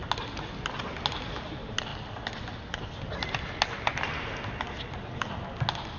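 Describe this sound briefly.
Table tennis ball being played back and forth in a rally.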